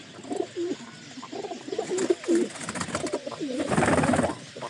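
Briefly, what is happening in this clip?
A loft of domestic pigeons cooing, many birds calling over one another without a break.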